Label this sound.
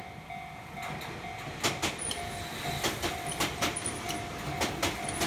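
train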